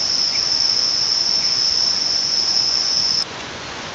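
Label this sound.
insect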